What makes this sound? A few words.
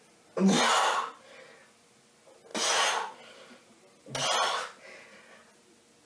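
breathing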